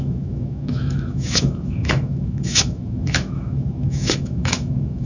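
Pokémon trading cards being flipped through one at a time, each card slid off the stack with a short crisp flick, about one every half second, over a low steady hum.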